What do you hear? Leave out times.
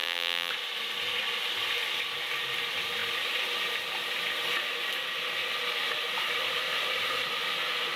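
Ginger-garlic paste frying in hot oil in an aluminium pressure cooker: a loud, steady sizzle and crackle.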